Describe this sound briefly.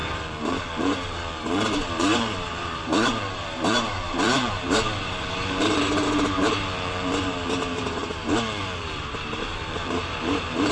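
2001 Suzuki RM250's single-cylinder two-stroke engine revving up and down over and over as the throttle is worked on a rough trail, with frequent knocks and clatter from the bike over the bumps.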